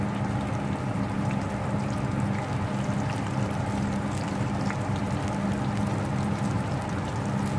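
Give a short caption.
Breaded chicken pieces deep-frying in hot oil.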